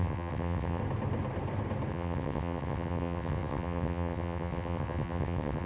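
A NABI 416.15 transit bus's Cummins ISL9 diesel engine running steadily, heard from on board inside the bus, with no revving or change in pitch.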